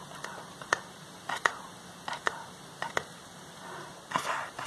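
Close-mic ASMR whispering, mostly soft breath, broken by about a dozen sharp, scattered wet mouth clicks and lip smacks.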